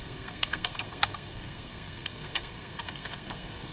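Typing on a computer keyboard: a short, irregular run of faint key clicks as a filename is typed into a save dialog.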